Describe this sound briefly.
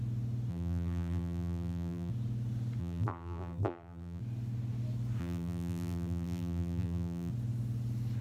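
A steady low hum.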